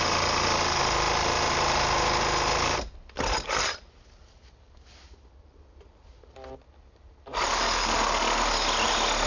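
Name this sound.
reciprocating saw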